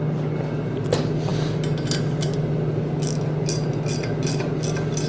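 Light metallic clicks and clinks of steel parts being handled and a bolt on the belt grinder's steel plate being tightened with a wrench, the clicks coming more often in the second half. A steady low hum runs underneath.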